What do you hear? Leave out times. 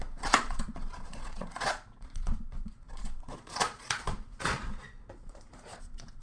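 Upper Deck hockey card packs being torn open by hand, their wrappers crinkling and tearing in irregular crackly bursts as the cards are pulled out and handled.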